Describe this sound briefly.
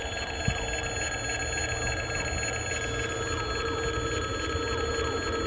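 Level-crossing warning bell ringing steadily. Under it.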